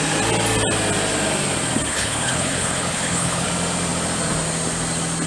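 An engine running steadily at idle, its pitch shifting for a moment between about one and two seconds in, then settling again.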